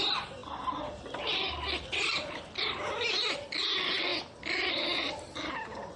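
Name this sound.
dog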